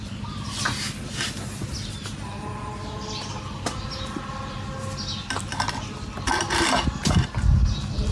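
Puppy eating pieces of vegetable: a cluster of louder wet chewing and mouth clicks near the end, with a few single clicks before it. Faint bird chirps and a low steady hum underneath.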